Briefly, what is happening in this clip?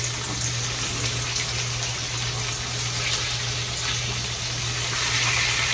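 Whole red snapper frying in hot oil in a skillet.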